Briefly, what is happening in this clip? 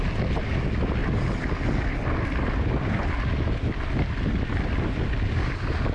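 Wind buffeting the microphone of a camera on a mountain bike being raced, a steady rumble, with faint clicks and rattles from the bike and its tyres on a sandy forest trail.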